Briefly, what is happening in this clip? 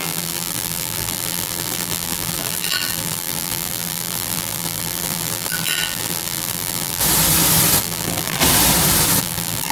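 Chicken pieces with tomato and onion frying with a steady sizzle in an aluminium kawali, while a metal spoon scrapes and knocks against the pan as it is stirred.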